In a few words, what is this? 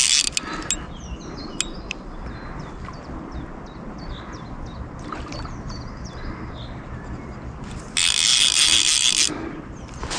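fishing reel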